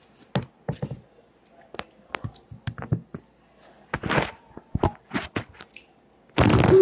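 Scattered knocks and clicks with short, loud rustling bursts at the start, about four seconds in and near the end, the last being the loudest.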